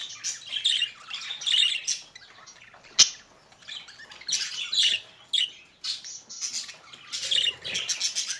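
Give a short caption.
Budgerigars chattering and warbling: a fast, near-continuous stream of high chirps and squawks with a few short lulls.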